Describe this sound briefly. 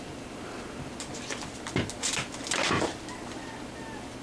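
Several sharp thumps and scuffles as a rooster strikes and kicks at a plush toy chicken.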